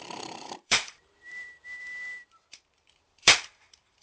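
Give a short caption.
Comic fart noises.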